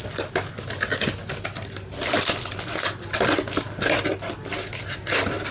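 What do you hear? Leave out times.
Cardboard trading-card display box being folded and pulled open by hand.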